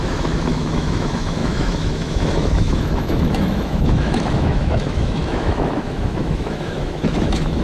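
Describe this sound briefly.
Fat bike riding along a forest trail: a steady rumbling ride noise with wind buffeting the microphone, and a few sharp clicks or knocks from the bike over bumps.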